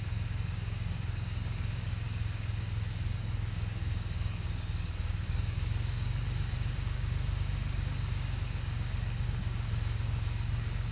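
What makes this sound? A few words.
tractor engine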